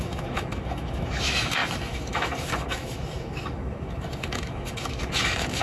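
Pages of a picture book being turned by hand: faint paper rustling and light clicks, with a brief louder flick about one and a half seconds in and another rustle near the end as the next page is lifted.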